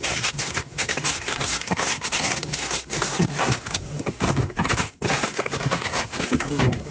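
Plastic food wrappers crinkling and rustling as the packets are handled and stacked into a metal wire basket: a dense run of crackles. After a brief break about five seconds in, cardboard rubs and scrapes as a taped box is opened.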